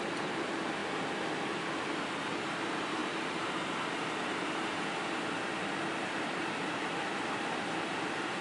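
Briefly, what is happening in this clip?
Steady cockpit noise of an Airbus A319 lining up on the runway: the engines at low power under a constant hiss of air-conditioning and equipment fans.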